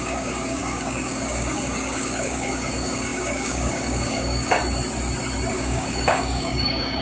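Diesel engines and hydraulics of excavators working at a piling site, a steady low running rumble. Two sharp knocks about a second and a half apart come in the second half.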